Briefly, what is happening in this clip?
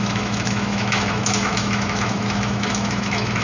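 Gasoline dribbling from a clear fuel line into an aluminium foil pan: a faint, irregular patter with scattered small ticks, over a steady low hum. The flow keeps going with a new vented fuel cap on the tank, a sign that the tank is now venting properly.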